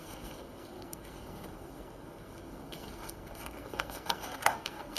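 Cardboard mouse packaging insert being handled, with soft scrapes and a few light taps and clicks that come mostly in the second half.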